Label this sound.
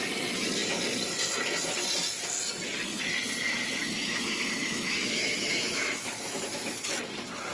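hose sprayer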